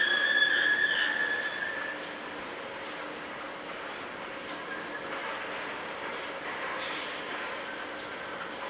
Brussels, Midi Station, screaming escalator.
Une prise de son en souterrain, à Bruxelles, sortie de métro Gare du Midi, prendre lescalator qui va vers lAvenue Fonsny, il émet de bien belles stridences.
Saint-Gilles, Belgium